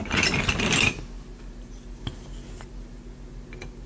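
Wooden KEVA planks scraping and rubbing against each other as a plank is slid into place on a plank stack, a rough scratchy sound for about the first second, followed by a few light wooden clicks as planks are set down.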